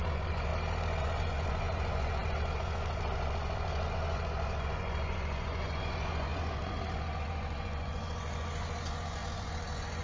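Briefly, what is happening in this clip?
2001 Dodge Ram 2500's 5.9-litre Cummins turbo-diesel idling steadily through a straight-piped 4-inch MBRP side-dump exhaust, heard close to the outlet.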